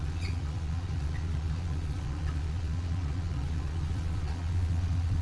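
2019 Ford F-250 Super Duty pickup's engine idling steadily, a low even rumble.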